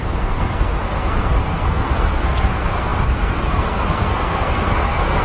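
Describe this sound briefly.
Steady loud roar and rumble of airport ramp noise from aircraft and ground vehicles on the apron.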